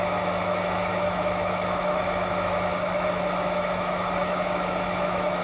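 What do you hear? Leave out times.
A hair dryer running steadily without a break: an even blowing rush over a constant low hum.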